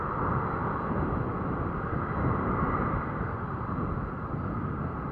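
Boeing 747 jet engines running at taxi power, a steady whine over a low rumble, a little louder about three seconds in and easing off toward the end.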